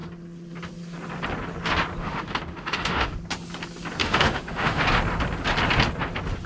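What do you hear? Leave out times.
Aluminium-foil vapour barrier crinkling and rustling as it is handled and taped along the ceiling seams, with irregular crackles and a few knocks. A faint steady hum runs underneath.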